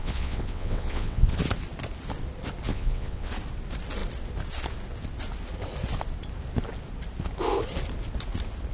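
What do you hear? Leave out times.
Irregular footsteps and rustling of someone walking a rocky, leaf-covered mountain path, many short uneven clicks over a steady hiss.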